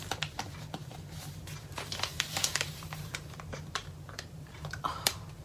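Soft plastic packet of makeup-remover wipes crinkling and crackling as it is handled and opened, with many small sharp crackles that are busiest around the middle and a sharper click near the end.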